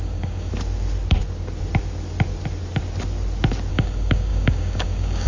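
Stylus tip tapping and clicking on a tablet's glass screen during handwriting: a string of light, irregular clicks, with one louder tap about a second in.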